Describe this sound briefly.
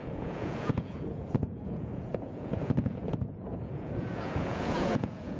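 Aerial fireworks bursting in a dense, unbroken run of sharp bangs and noisy bursts.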